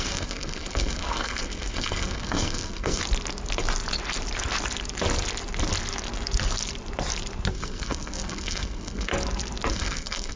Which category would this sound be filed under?
Sound effects > Objects / House appliances